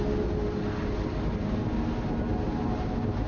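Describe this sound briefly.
BMW R1200RT boxer-twin engine running at cruising speed.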